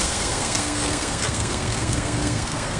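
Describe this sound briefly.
Steady street traffic noise.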